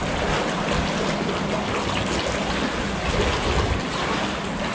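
Choppy water lapping and splashing against a concrete seawall, a steady wash of noise with small splashes.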